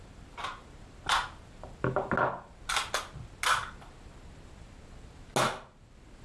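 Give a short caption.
Tokyo Marui USP Compact gas blowback airsoft pistol being worked by hand without firing: a string of sharp plastic-and-metal clicks and clacks from the slide and hammer, unevenly spaced.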